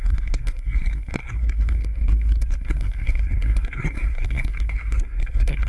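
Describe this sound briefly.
A mountain bike riding a dirt forest trail: wind rushes over the action camera's microphone as a steady rumble, while tyres and the bike's parts rattle with many small knocks over roots and leaves.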